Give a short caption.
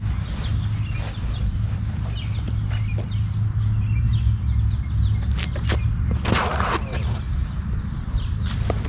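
Outdoor park ambience: birds chirping over a steady low hum.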